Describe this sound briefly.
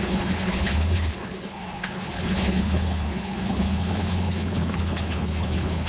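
Rock buggy's engine running at low revs as it crawls over boulders.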